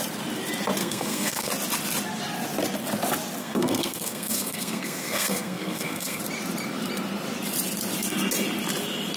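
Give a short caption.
Cardboard box, bubble wrap and paper handled by hand during unboxing: scattered clicks, knocks and crinkles.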